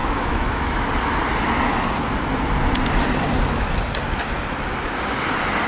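Road traffic passing a bicycle: car tyre and engine noise swelling and easing off, with a few short sharp clicks about halfway through.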